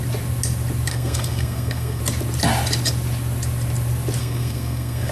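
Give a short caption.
Scattered light clicks and ticks of a Hermle Z206A centrifuge's replacement door-lock assembly being handled and its wire connectors worked on, over a steady low hum.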